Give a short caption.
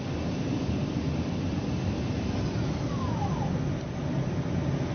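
Hyundai Kia SKT-250MS CNC turning center running with a steady machine hum.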